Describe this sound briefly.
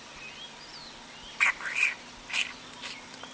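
Plastic Lego bricks clattering and clicking against one another in quick, irregular bursts.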